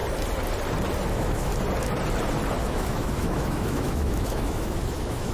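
Steady rain with a low, continuous rumble of thunder underneath; no sharp thunderclap.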